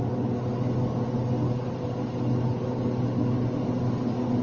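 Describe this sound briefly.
Heavy-equipment diesel engine running steadily, a low even drone with a constant hum, as the crane holds the conveyor section aloft.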